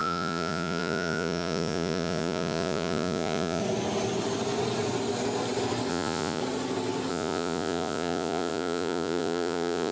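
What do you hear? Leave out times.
Helicopter engine and rotor running, heard from inside the cabin.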